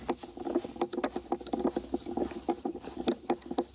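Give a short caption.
Phillips screwdriver undoing the screw of a metal tie-down eye in a car's boot floor.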